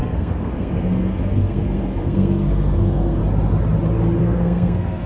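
A motor vehicle's engine running nearby, a low hum whose pitch steps up and down and grows louder in the middle before easing off.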